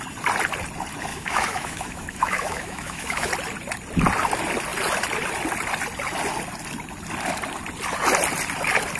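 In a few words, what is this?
wading water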